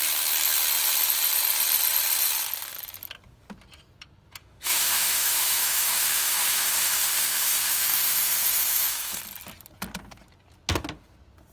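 Milwaukee cordless electric ratchet running twice, about three to four seconds each, backing out the two 15 mm alternator mounting bolts. A few light clicks and knocks of tool and metal parts come between the runs and near the end.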